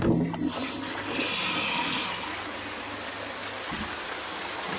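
Cast-iron STOM Cardiff bell cistern flushing: a knock as it sets off, then water rushing down the flushpipe and swirling through the toilet pan. The siphon starts and the flush works, a pass on this test.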